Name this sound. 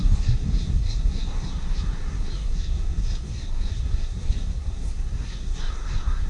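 bird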